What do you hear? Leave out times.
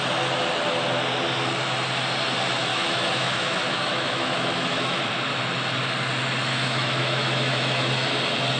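Twin-engine ATR turboprop airliner in Wings Air livery taxiing, a steady engine drone with a low hum.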